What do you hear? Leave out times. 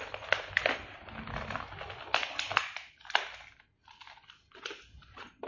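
Plastic packaging crinkling as parts are handled, with irregular sharp clicks and crackles and a few soft knocks.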